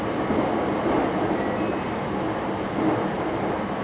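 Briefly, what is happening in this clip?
Six-car electric train running, heard from inside the front car: a steady running rumble with the wheels clacking over rail joints now and then.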